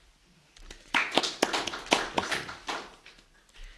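A small audience applauding at the end of a poem: brisk clapping starts about a second in, runs for about two seconds, then thins out to a few scattered claps.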